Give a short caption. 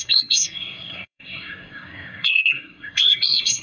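Oriental magpie-robin (kacer) singing hard, in loud phrases of rapid whistled, chattering notes broken by short pauses.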